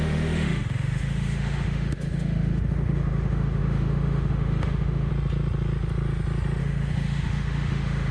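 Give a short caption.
Four-stroke dirt bike engine running steadily at an even, low pitch, with light scraping and knocking from the camera being handled close by.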